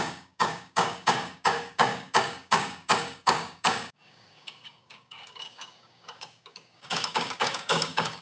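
A mallet repeatedly striking a steel bit extension used as the lever on an element socket wrench, about three blows a second, to break loose a stuck electric water heater heating element. A run of about a dozen blows, a pause of a few seconds with faint knocks, then a second, quicker run of blows near the end.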